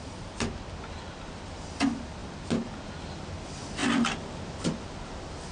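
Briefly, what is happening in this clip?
Wet fibre-reinforced mortar being scooped from a plastic bucket and worked onto a block pond wall.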